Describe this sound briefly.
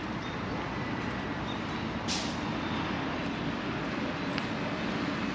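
Steady traffic noise.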